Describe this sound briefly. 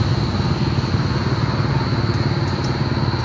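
Motorbike engine idling steadily, an even low hum.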